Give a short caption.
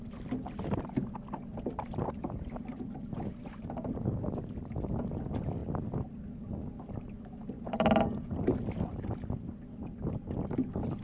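Wind buffeting the microphone and choppy water slapping against the side of a fishing boat, with scattered knocks.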